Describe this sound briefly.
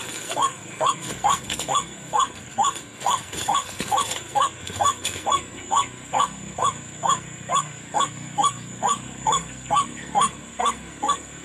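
White-breasted waterhen call, played as a lure.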